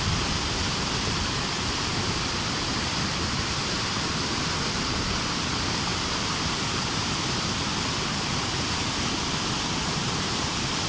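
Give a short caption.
Whitewater of a river rushing below a weir: a steady, unbroken rush of water.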